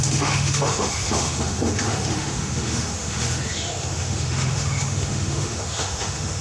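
Outdoor ambience: a steady low hum with scattered short clicks and a few brief high chirps.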